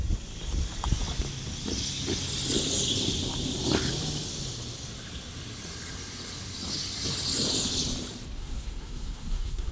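A hissing rustle that swells twice, from about one and a half to three and a half seconds in and again from about six and a half to eight seconds in, over a low steady rumble with a few soft knocks.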